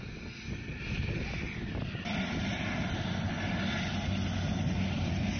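Helicopter running on the ground with its rotor turning, a steady engine rumble and hum that gets louder and brighter a little under halfway through.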